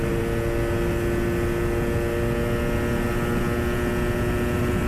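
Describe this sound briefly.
Vespa Sprint two-stroke single-cylinder engine with an IDP cylinder block, at full throttle on a top-speed run.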